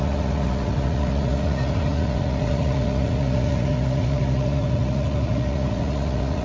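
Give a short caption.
Engine of a bangka outrigger boat running steadily under way, a loud even hum.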